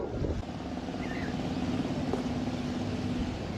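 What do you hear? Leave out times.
Outdoor ambience of steady wind and background noise.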